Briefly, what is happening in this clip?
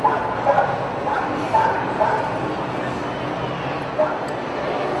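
A pit bull yipping and whining in short, repeated high calls over the chatter of a crowd.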